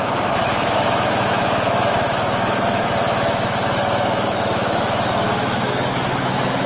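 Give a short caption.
Ransomes Bobcat 36-inch walk-behind mower with its upgraded Honda 11 HP single-cylinder engine running steadily.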